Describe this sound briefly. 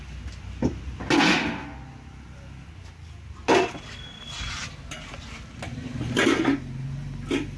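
Metal cookware clanking as pans and a large metal tray are knocked and set down. There are several knocks.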